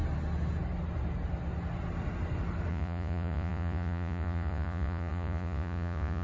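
1992 Dodge W250's 5.9-litre 12-valve Cummins inline-six turbo diesel running at steady highway cruise, heard from inside the cab as a continuous low drone.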